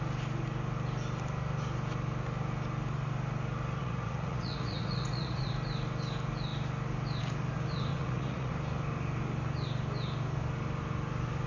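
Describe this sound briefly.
Steady low hum throughout.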